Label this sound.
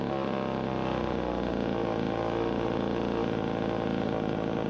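chainsaw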